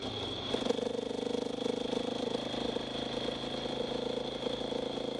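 Motorcycle engine running at a steady speed while riding along a road, heard from the rider's camera, with a steady high-pitched whine above it. It starts abruptly just after the beginning and holds an even pitch.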